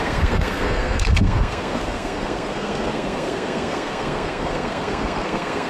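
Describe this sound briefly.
Steady rush of flowing creek water.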